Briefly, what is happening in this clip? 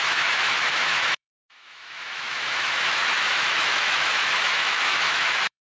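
A steady, even hiss in three stretches.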